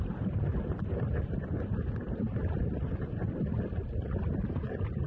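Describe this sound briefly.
Wind buffeting an action camera's microphone, a low, uneven rumble, as the rider moves over the water on a hydrofoil board.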